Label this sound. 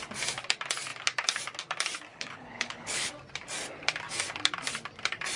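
spray can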